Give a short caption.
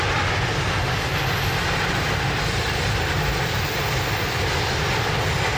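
Container wagons of a long freight train rolling past, a steady rumble of steel wheels on the rails.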